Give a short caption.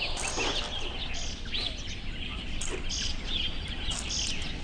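Wild birds chirping outdoors, many short rising and falling calls one after another, over a steady low background noise.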